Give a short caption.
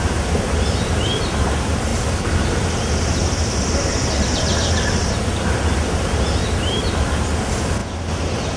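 Woodland ambience.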